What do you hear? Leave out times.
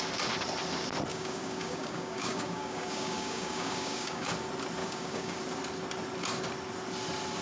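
Office photocopier running a copy job on A4 paper.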